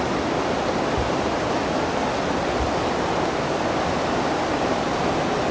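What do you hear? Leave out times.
River water rushing steadily over a shallow gravel riffle, a constant even wash.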